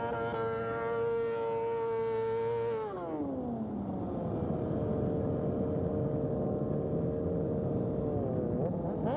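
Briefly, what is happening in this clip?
Motorcycle engine heard from the rider's own seat, running at low steady revs in slow traffic.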